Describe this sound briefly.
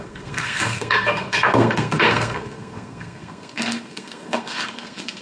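Handling noise as a wired computer mouse, headset and their cables are picked up and set down on a tabletop.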